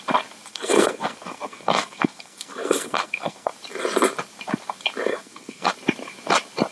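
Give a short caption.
Close-miked eating of instant miso ramen noodles with kimchi.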